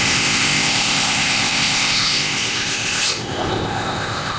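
Table saw blade cutting through a small block of wood, a loud steady sawing noise that stops suddenly about three seconds in as the cut finishes. The saw then keeps running freely with a quieter hum.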